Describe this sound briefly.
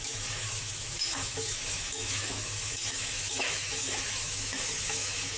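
Vegetables being tipped into a pressure cooker and stirred with a spoon, which knocks and scrapes against the metal pot.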